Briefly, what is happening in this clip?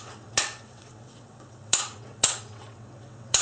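Click-type torque wrench clicking again and again as it is pulled to 70 foot-pounds on Subaru boxer cylinder-head bolts. It gives about a dozen sharp clicks, mostly in pairs, each one the sign that a bolt has reached the set torque.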